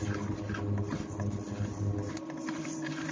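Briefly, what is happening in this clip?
A wooden spatula stirs dry moong dal being roasted in a stainless steel wok, with the grains scraping and rattling against the metal.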